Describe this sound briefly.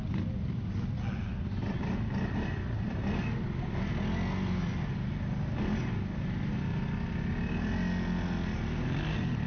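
Off-road vehicle engine running under a steady low rumble, its pitch rising and falling as the throttle changes, with scattered knocks and rattles.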